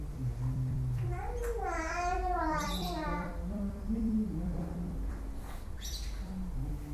sounds of intimacy
in my home with my son...
Ascoli Piceno Province of Ascoli Piceno, Italy, 18 July, ~11:00